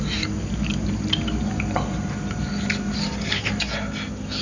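Mouth sounds of a person eating spicy chicken feet: scattered short smacks and clicks of biting and chewing, over a steady low hum.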